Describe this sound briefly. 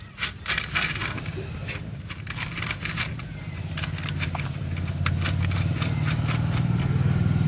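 Small metal clinks and clicks as steel washers and a bolt are handled and fitted through a pipe clamp on an HDPE pipe, quick and irregular for most of the time.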